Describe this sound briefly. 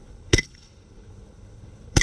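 Suppressed .22 LR pistol, a GSG Firefly with a SilencerCo Warlock 2 suppressor, firing.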